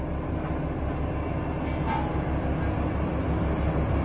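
Diesel engine of a Sakai SV515D single-drum road roller running, with a steady low rhythmic throb.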